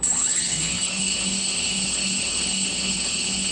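Four brushless quadcopter motors without propellers spinning up together under a freshly calibrated EMAX 4-in-1 ESC: a whine that rises in pitch for about a second, then holds steady and high, and stops just before the end.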